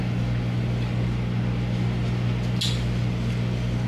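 Steady low hum of room tone, with one short sharp click a little under three seconds in.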